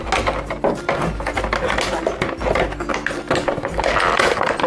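Clear plastic packaging crinkling and crackling in irregular clicks as hands pull a plastic toy out of it.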